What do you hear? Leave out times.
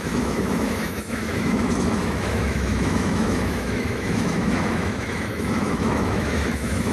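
Loaded container wagons of a long freight train rolling past close by, steel wheels on the rails making a steady heavy rumble with faint knocks.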